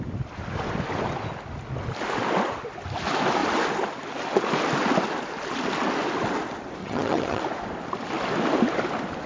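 Small wavelets of river water lapping and washing over a sandy shore, swelling and receding every second or two.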